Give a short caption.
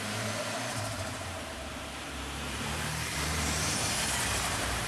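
Turbocharged VW 1.8-litre four-cylinder on a chassis dyno doing a pull under load.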